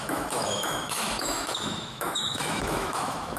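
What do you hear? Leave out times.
Table tennis rally.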